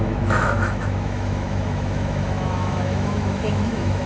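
Steady low mechanical hum inside an enclosed observation-wheel gondola, with a brief rustle about half a second in.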